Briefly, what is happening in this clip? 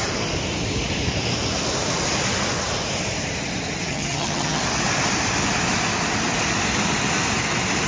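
Small waterfall pouring into a rock pool.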